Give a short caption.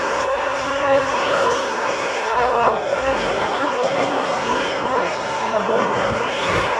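Car engine held at high revs in a burnout, its pitch wavering up and down as the throttle is worked, over the hiss of spinning tyres.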